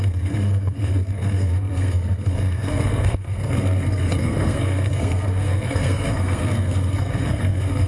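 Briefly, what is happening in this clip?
Loud, steady low rumble of a bicycle riding along a wet city street, picked up by a GoPro Hero 2 mounted on the seat post: road vibration and wind on the camera.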